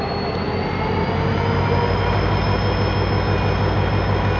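KiwiRail DFB class diesel locomotive approaching slowly. Its engine's low, pulsing sound grows louder about a second in, over a thin high whine that rises slightly in pitch.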